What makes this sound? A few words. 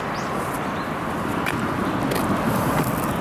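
outdoor ambience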